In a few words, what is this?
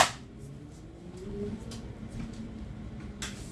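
click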